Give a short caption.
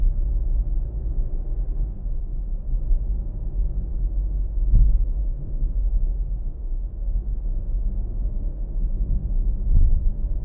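Steady road and engine rumble inside a car cruising at about 65 km/h, picked up by a windshield dashcam.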